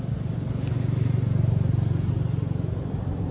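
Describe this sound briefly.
A motor vehicle passing by.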